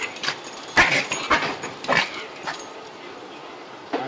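An angry chihuahua giving short, sharp barks, about five in the first three seconds, then quieter until one more near the end.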